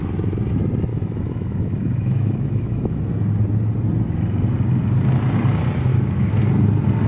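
A Manco Big Cat monster mini bike's 10 hp Tecumseh HM100 single-cylinder engine running under throttle off-road. It grows louder from about five seconds in as the bike comes back toward the camera, then cuts off suddenly near the end.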